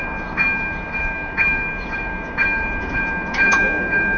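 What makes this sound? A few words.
crossing bell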